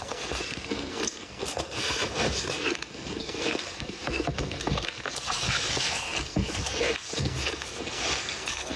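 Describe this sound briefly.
Freezer frost being chewed, a dense run of crunching and crackling, with a metal spoon scraping through the bowl of frost.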